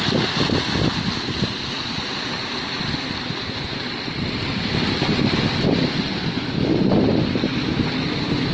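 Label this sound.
wind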